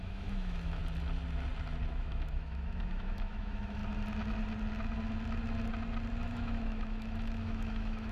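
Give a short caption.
Yamaha Apex snowmobile's four-stroke engine running under way over a low rumble.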